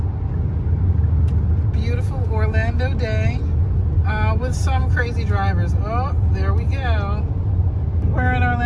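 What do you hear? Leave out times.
Steady low rumble of a car's engine and tyres on the highway, heard inside the moving car's cabin, with voices over it.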